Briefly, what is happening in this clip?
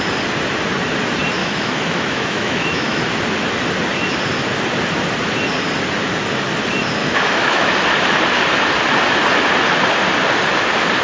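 Rushing water of a jungle stream and small waterfall.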